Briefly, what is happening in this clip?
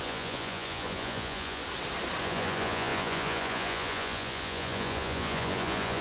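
Wind blowing across the microphone, a steady rushing that swells and fades in slow gusts, with a few faint clicks.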